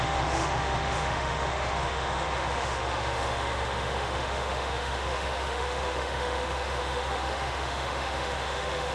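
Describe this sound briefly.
JR Shikoku 2000 series diesel multiple unit standing at a platform, its diesel engines idling with a steady low hum.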